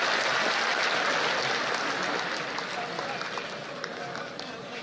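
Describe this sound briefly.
Audience applauding.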